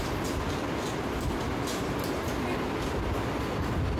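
Scattered light clicks of plastic pyramid and cube twisty puzzles being turned, over a steady low rumble.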